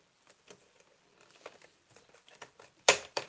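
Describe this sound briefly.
Plastic laptop display bezel being pried off the lid by hand, its clips snapping loose in a series of irregular sharp clicks and snaps.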